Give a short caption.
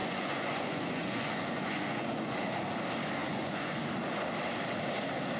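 Airplane engine noise: a steady, fairly quiet engine noise.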